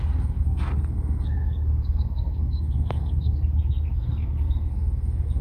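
Footsteps on a gravel path, a step near the start, one about half a second in and one near the end, with small birds chirping in a quick run of short high notes through the middle, over a steady low rumble. A single sharp click sounds about two and a half seconds in.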